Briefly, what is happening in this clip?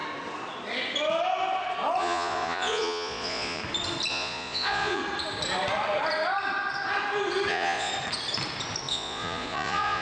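A handball bouncing and being played on a sports-hall floor, with repeated sharp thuds, and high voices calling across the court, all ringing in a large, echoing hall.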